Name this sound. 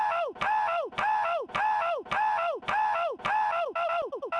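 honk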